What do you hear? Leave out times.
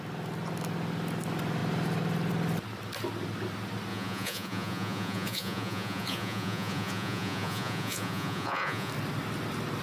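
Wood chisel, driven by a wooden mallet and by hand, cutting and prying a pine frame strip off the edge of an epoxy tabletop.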